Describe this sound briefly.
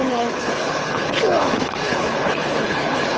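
Field sound from a cricket ground: steady background hiss with faint distant shouts from players, and a few sharp knocks.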